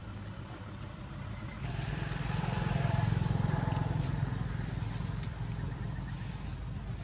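A motor vehicle's engine passing. Its low hum swells about one and a half seconds in, then slowly fades.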